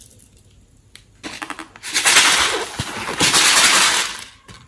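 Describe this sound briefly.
Glitter and small sequins rattling rapidly in plastic shaker containers as they are shaken out, in four bursts.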